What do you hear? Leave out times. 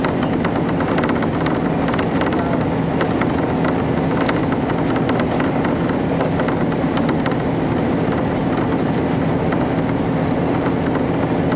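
Cabin sound of a KiHa 31 diesel railcar running along the line: a steady diesel engine drone with wheel and rail noise.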